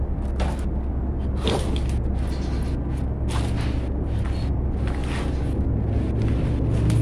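Scattered light clicks and scrapes of hand work on a motorcycle's front end, a few times a second apart, over a steady low hum.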